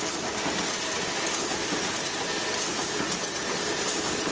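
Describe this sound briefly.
Semi-automatic aerosol can production line running: continuous, dense clatter of the machinery over a steady hum, with a few brief louder swells.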